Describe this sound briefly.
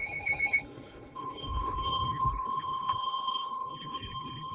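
Midland NOAA weather radio alerting.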